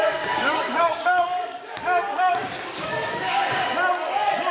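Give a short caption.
A basketball being dribbled and sneakers squeaking on a hardwood gym floor, with many short squeaks throughout and the echo of a large hall.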